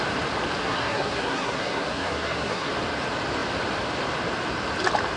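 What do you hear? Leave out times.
River water rushing steadily over rocks and shallow rapids, with a few brief clicks scattered through.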